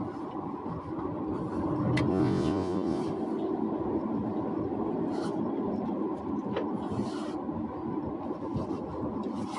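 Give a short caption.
Car cabin noise while driving slowly over snow-covered road.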